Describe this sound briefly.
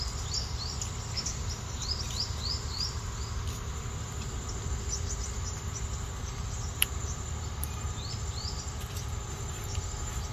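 Outdoor ambience: many short, quick rising chirps of small birds, scattered irregularly over a steady low rumble, with a few faint clicks.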